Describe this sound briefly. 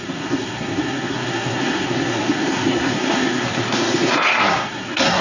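Automated skid (pallet) indexer running through its cycle over a steady machine hum.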